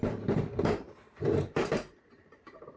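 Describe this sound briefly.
Holley double-pumper four-barrel carburetor being handled, turned over and set down on a tabletop.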